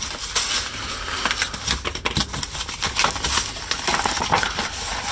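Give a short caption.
Mailer envelope being torn open by hand: irregular crinkling and tearing with scattered sharp crackles.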